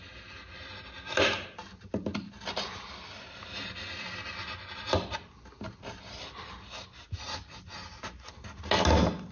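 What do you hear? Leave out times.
Leatherwork handling on a wooden workbench: a pocketknife scraping and trimming wet leather, with rubbing and a few sharp taps.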